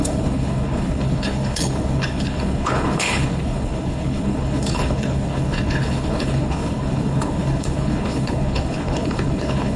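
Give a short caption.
Small metal screws and a bracket clinking, and a hand screwdriver turning screws into a black metal chassis panel: scattered sharp clicks.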